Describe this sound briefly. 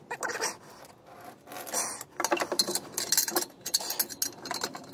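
Socket ratchet clicking as it undoes an exhaust bolt, mixed with small metallic clinks of the tool. A few scattered clicks come first.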